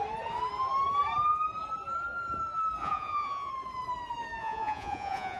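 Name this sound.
police siren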